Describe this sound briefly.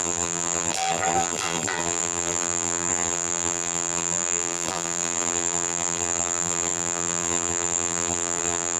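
A cricket chirping steadily in a fast, even pulse, with a few sharp knocks and clinks against a metal cooking pot as ingredients and a spoon go in.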